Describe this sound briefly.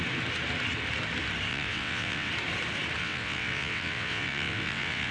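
Model train of hopper cars rolling past on the layout track: a steady, even rolling noise of small metal wheels on rail, with a low hum beneath.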